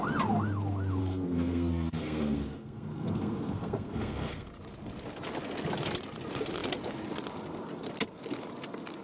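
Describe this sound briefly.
Police car siren heard from inside the pursuing patrol car.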